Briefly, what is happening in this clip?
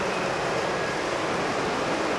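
Steady, even rushing background din of a busy exhibition hall.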